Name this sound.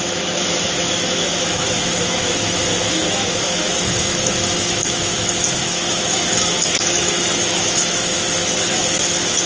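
frying chicken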